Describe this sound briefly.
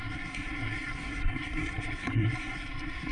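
Tawny owl and downy chicks shifting about in a nest box: low rustling of feathers and wood shavings with soft bumps.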